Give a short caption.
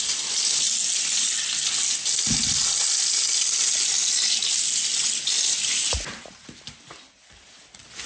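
Kitchen tap running onto plums in a wicker basket in the sink as they are rinsed by hand, with a few soft knocks from the fruit being handled.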